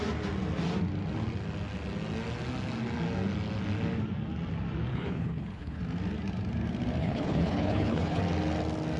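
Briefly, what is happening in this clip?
V8 demolition derby cars' engines revving and running under load, the pitch rising and falling again and again.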